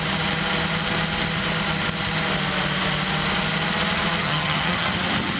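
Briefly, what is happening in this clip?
A radio-controlled aircraft's motors and propellers, heard from the camera mounted on the craft, giving a loud steady drone.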